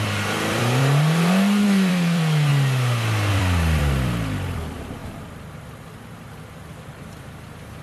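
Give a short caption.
Small hatchback's petrol engine being revved.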